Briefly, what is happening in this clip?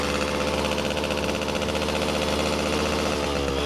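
Engine of a moving vehicle, heard from on board, running steadily.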